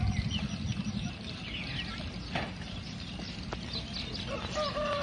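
Young chickens, a naked-neck among them, peeping faintly in short high chirps, with a few light clicks. Near the end comes one longer, held call.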